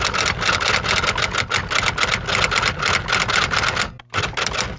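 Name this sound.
typewriter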